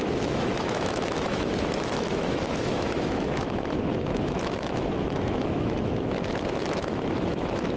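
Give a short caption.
Steady, loud rush of air buffeting the microphone of a camera riding on a flying RC model glider, swelling slightly now and then, with no engine or motor tone heard.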